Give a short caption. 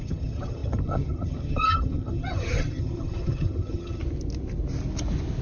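Three-week-old puppies squeaking and whimpering while nursing.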